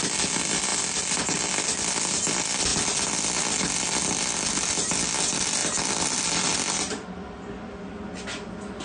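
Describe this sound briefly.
Electric arc welding on galvanized steel Unistrut channel.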